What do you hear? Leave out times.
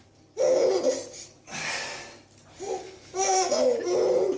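Baby laughing in repeated bouts.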